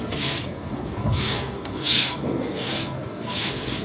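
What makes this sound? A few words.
budgerigar chick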